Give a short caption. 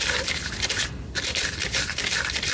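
Soft, irregular rustling and rubbing as a hand rolls a coil of fresh clay back and forth on newspaper.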